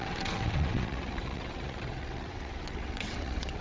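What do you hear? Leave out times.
Mitsubishi L200's 2.5-litre four-cylinder diesel idling steadily.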